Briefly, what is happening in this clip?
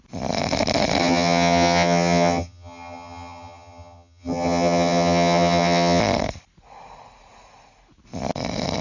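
Loud, steady-rhythm snoring.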